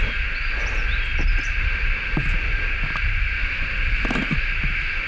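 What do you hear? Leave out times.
Steady, high-pitched chorus of insects droning without a break.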